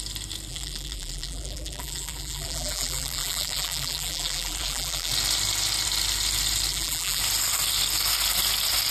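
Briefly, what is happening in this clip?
Chopped garlic sizzling as it fries in hot oil in a stainless steel wok.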